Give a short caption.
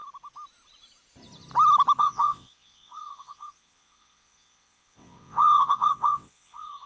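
Zebra dove (perkutut) cooing.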